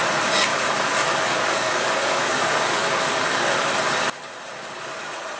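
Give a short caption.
Band saw cutting through a plastic satellite radio antenna housing, a loud steady cutting noise.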